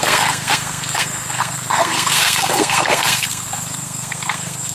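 Feet wading and splashing through shallow muddy water, a handful of irregular splashes and sloshes over the first three and a half seconds, then quieter, under a steady low hum.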